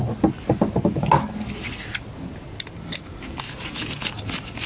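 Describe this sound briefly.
Small screws and tools handled against an aluminium carburetor body: scattered light metallic clicks and taps as the screws of the primer bulb retaining plate are set in place.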